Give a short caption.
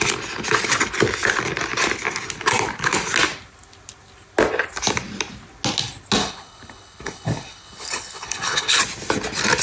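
Unboxing handling noises: paper and cardboard packaging being handled, with a coiled charging cable lifted out of the box, in irregular rustles, scrapes and taps.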